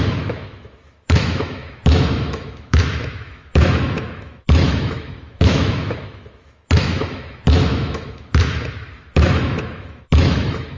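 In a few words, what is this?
knocks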